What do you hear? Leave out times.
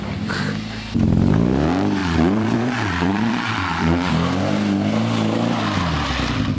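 Nissan 240SX (S13) engine revving up and down again and again as the car slides around a wet driveway.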